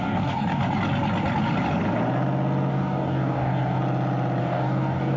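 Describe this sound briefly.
Two V8 street cars, a Cadillac CTS-V and a 426-stroker Jeep Grand Cherokee SRT8, running side by side on the line.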